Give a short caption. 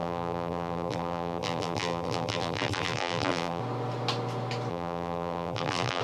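Steady background hum with handling noise.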